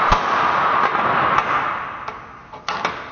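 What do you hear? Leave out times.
Hammer striking a steel race driver to drive bearing races into a Jaguar IRS output shaft's brake caliper bracket.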